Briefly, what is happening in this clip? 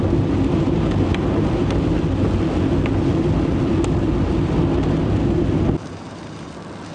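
Engine and tyre noise of a truck driving on a wet road, heard from inside the cab: a steady drone with a few sharp clicks.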